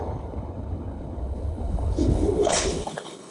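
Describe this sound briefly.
Shotgun shots at wood ducks flying over.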